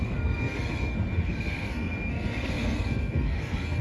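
Freight cars of a Canadian Pacific train rolling past at speed over a level crossing: a steady, loud rumble of wheels on rail, with a steady high tone riding over it.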